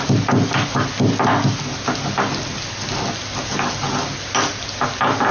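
Stone pestle pounding red chillies coarsely in a stone mortar, about three to four strokes a second. The strokes give way to a softer grinding stretch in the middle, then the pounding resumes near the end.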